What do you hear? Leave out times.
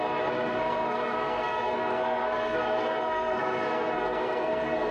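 Norfolk Southern diesel locomotive's multi-chime air horn sounding long, long, short, long, the pattern blown for a grade crossing.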